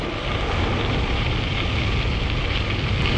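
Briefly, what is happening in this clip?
Wind rushing over the microphone and tyres rolling on a crushed-gravel trail as a RadCity e-bike rides along at speed, with a faint steady whine underneath.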